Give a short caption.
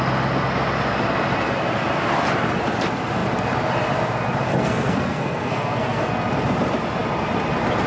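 Scania 164 L 480's 16-litre V8 diesel heard from inside the cab on the move.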